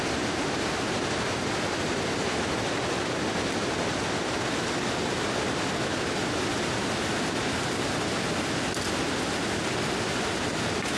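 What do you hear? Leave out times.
Steady, even rush of falling and flowing water from Vernal Fall and its river.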